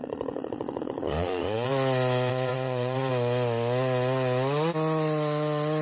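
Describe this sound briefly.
Chainsaw on an Alaskan chainsaw mill ripping a blue pine log.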